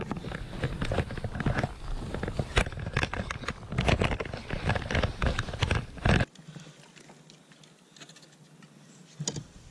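Dense, irregular knocking and rustling of gloved hands working a fishing reel right against the camera while a fish is fought from a kayak. It cuts off suddenly about six and a half seconds in, leaving a much quieter wash with one short knock near the end.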